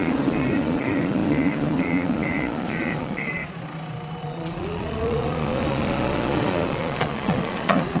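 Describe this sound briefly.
JCB 4DX backhoe loader's diesel engine running.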